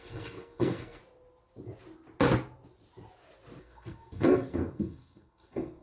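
Several sharp knocks and clunks of things being handled and set down on a stainless steel sink and its roll-up metal dish rack. The loudest comes about two seconds in, with a small cluster near the end.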